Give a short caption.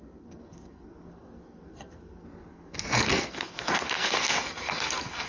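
Paper takeout bag and paper food wrappers crinkling and rustling as they are opened and rummaged through.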